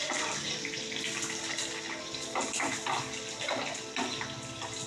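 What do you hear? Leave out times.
Sliced onions sizzling in hot oil in a small steel pan.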